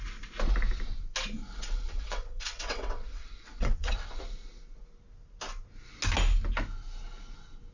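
Hand tools being picked up and handled, with irregular clicks and knocks against a socket-set case and the plastic housing of a Honeywell HZ510 space heater being screwed back together; one louder knock comes about six and a half seconds in.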